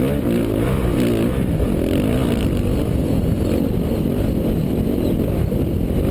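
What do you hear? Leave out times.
Dirt bike engine running hard under throttle through sand, recorded on board, with heavy wind noise on the camera microphone; the level stays steady throughout.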